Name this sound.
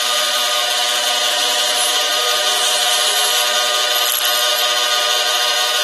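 milling machine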